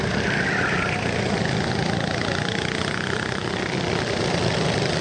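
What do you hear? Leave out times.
Go-kart engines running steadily as karts lap the track.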